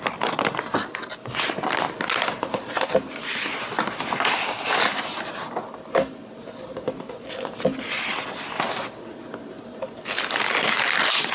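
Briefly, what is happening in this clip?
Unboxing handling: a cardboard box and paper booklet handled, and sealed plastic bags of LEGO bricks crinkling and rustling, in irregular bursts with short pauses.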